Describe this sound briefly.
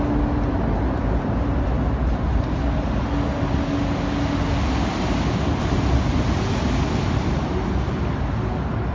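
Sea waves breaking and washing against a rock breakwater, a steady surf noise with a heavy rumble of wind on the microphone.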